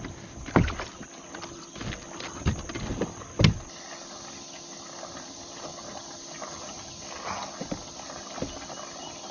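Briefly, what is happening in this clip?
A run of knocks and bumps on a plastic fishing kayak as rod and gear are handled.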